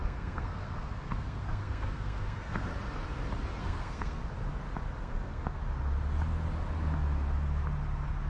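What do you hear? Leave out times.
Road traffic on the street alongside: cars passing with a steady low rumble that swells and fades as vehicles go by.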